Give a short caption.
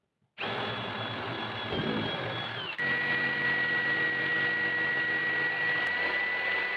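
Electric drill boring into wood with a small twist bit, in two runs with a steady high motor whine.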